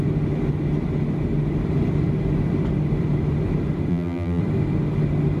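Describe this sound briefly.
Cabin noise of a Boeing 737-500 taxiing, its CFM56 engines running at low taxi power: a steady, even noise strongest in the low range.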